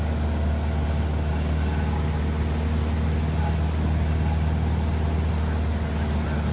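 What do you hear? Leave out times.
Cessna 172 floatplane's piston engine and propeller running, heard from inside the cabin on the approach to a lake landing.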